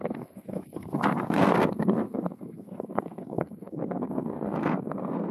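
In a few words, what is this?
wind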